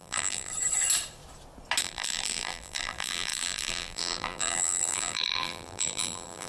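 A ball-peen hammer taps a steel collar down the axle shaft onto the new bearing of a Toyota semi-float rear axle, making a quick series of sharp metallic taps with ringing from about one and a half to four and a half seconds in. Lighter clinks of steel parts being handled come before and after the taps.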